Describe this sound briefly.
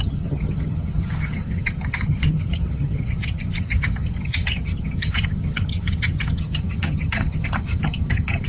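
A cat chewing and eating soft food of carrot and tuna from a dish: a faint, quick run of small clicks and smacks.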